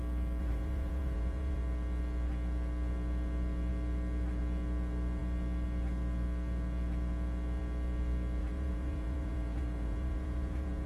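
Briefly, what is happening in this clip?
Steady electrical mains hum with a stack of evenly spaced overtones, unchanging throughout.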